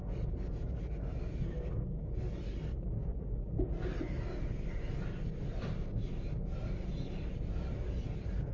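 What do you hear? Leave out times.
Wooden spatula stirring thick, simmering coconut cream in a metal pan: wet swishing with scattered sharp knocks of the spatula against the pan.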